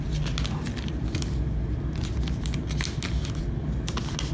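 A folded sheet of white origami paper handled by hand: a scattering of short, sharp paper crinkles and light taps against a table, over a faint steady low hum.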